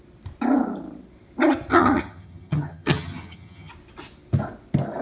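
Small white terrier puppy barking at a plastic water bottle: a string of short, separate barks, some in quick pairs.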